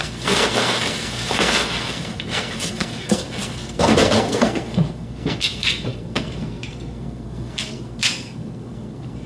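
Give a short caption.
Paper wrapping crinkling and tearing as a pistol is unwrapped.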